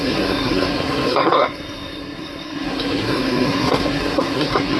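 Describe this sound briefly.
A metal strainer and glass jar clinking.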